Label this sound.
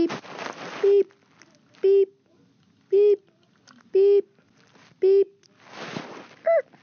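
human voice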